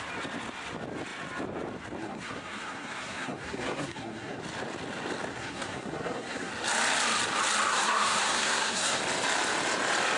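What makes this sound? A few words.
race cars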